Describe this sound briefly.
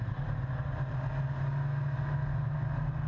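Race truck's engine heard from inside the cab, running loud and steady with its pitch slowly rising and falling as the throttle is worked around the oval.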